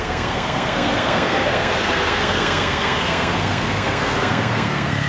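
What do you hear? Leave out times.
City street traffic: car and van engines running as they pass at low speed, over a steady wash of road noise.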